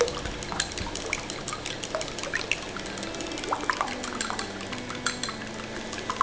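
Raw eggs being beaten in a small glass bowl with chopsticks: quick, irregular clicks of the chopstick tips against the glass over a wet sloshing of the egg.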